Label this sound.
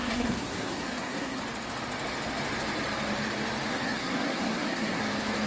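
diesel engine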